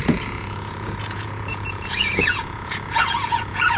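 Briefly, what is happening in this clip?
Handling knocks and rubbing on a plastic fishing kayak over a steady low hum.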